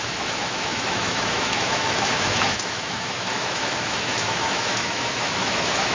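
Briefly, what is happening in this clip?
Heavy rain pouring down steadily, a dense even wash of drops on leaves and surfaces.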